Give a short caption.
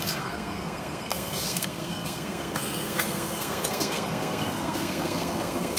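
Automatic rigid-box making machinery (gluing and spotting, box forming) running.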